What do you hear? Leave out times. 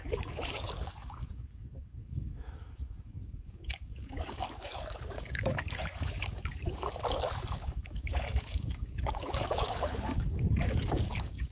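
Water sloshing and lapping against a moving canoe hull as it is paddled, with steady wind rumble on the microphone.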